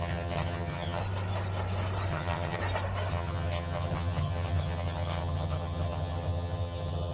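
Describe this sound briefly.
Shantui bulldozer's diesel engine running steadily with a deep drone, with clanking and rattling from the tracks and the rock fill it pushes.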